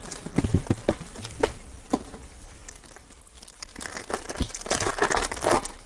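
Foil wrapper of a Topps Tier One baseball card pack crinkling and tearing as it is opened, faint: a few scattered crinkles early, then a denser run of crinkling and tearing about four seconds in.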